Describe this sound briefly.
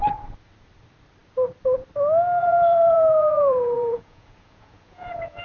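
Chinese crested dog howling.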